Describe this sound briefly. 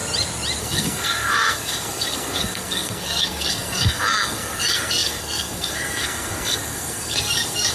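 Birds calling throughout.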